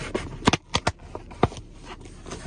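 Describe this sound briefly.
Cardboard shipping box being torn open along its tear strip and handled: an irregular string of sharp crackles, rips and taps.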